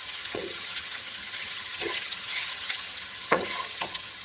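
Boiled potato pieces and onions sizzling steadily in oil in a nonstick pan while a spatula stirs and scrapes through them, in a few separate strokes, with a sharp knock of the spatula against the pan about three and a half seconds in.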